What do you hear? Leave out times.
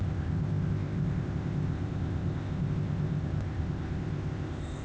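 Airliner cabin noise in cruise flight: a steady low rumble of engines and rushing air.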